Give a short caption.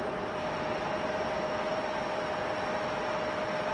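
Airliner engines running with a steady noise and a constant whine.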